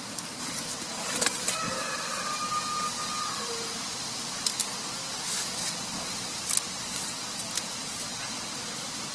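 A steady engine drone, with a few faint clicks over it.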